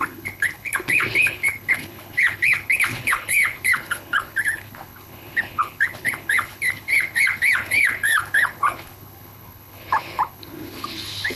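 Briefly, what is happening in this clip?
Three-week-old Toy Fox Terrier puppy crying.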